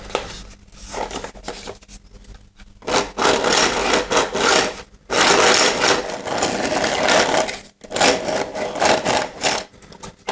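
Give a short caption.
A 3D-printed plastic scale model of a Toyota 22RE engine being handled and turned over in the hands: irregular stretches of plastic rubbing and rattling, broken by short quiet gaps.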